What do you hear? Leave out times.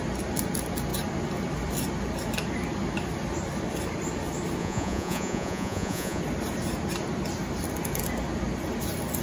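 ESEE 4 fixed-blade knife shaving pine, a run of small, faint scraping cuts as a spoon handle is whittled, over a steady low background noise.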